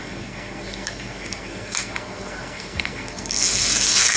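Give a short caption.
Small size-1000 Ryobi spinning reel being handled.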